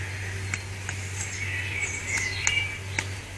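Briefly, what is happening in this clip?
Jackdaw pecking at suet balls in a wire feeder.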